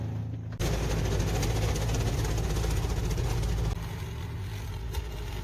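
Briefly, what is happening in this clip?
Gas snowblower's small engine running steadily while clearing snow.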